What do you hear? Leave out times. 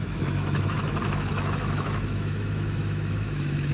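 JCB 8026 CTS mini excavator's diesel engine running steadily while the machine works its boom, arm and bucket, the engine note dipping and picking up again a few times.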